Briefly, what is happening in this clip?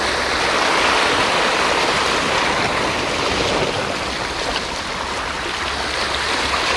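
Sea waves washing over the rocks of the shoreline.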